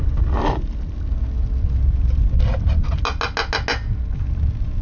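Metal serving spoon tapping five times in quick succession against the edge of a plate, knocking off a serving of cottage pie, over a steady low rumble.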